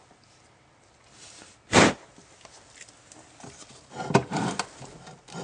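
Metal transmission parts being handled: one short, loud noise about two seconds in, then metal pieces clinking and scraping against each other from about four seconds on.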